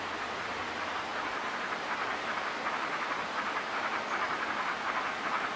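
Steady rushing of a large waterfall, growing slightly louder with a faint rapid flutter in it.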